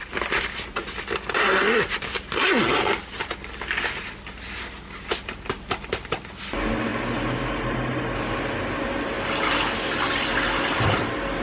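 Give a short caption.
Plastic lunchbox containers clicking and knocking as they are closed and packed into a fabric cooler bag.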